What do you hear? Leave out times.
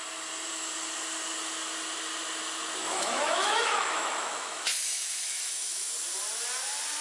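Masterwood Tekonomat 5000 CNC woodworking machining center running through a cycle: motor whine and mechanical noise that keep changing, with whines that rise and fall in pitch several times.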